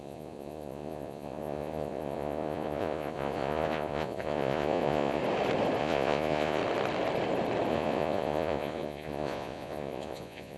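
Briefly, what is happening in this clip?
Wind rushing over the camera microphone while riding a mountain bike, with tyres rolling over a dirt forest track and sharp rattles from bumps.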